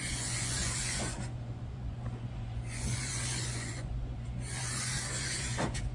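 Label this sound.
marker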